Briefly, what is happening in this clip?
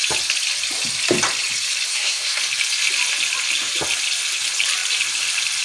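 Butter and olive oil sizzling steadily in a wok with chopped onion, garlic and bay leaves, with a few light clicks.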